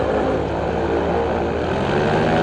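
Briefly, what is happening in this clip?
Sportcopter II gyroplane's engine and propeller running steadily at low power.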